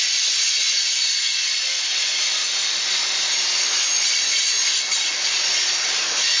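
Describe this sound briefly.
Covered hopper cars of a unit grain train rolling past, their wheels squealing steadily with high-pitched screeching tones over the running noise of the cars.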